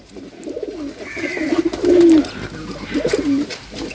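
Domestic pigeons cooing: a run of low, repeated coos, the loudest about two seconds in.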